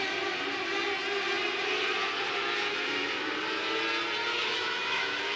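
Several 600cc micro-sprint cars racing on a dirt oval, their engines making a steady, layered drone whose pitches drift slowly as the cars lap.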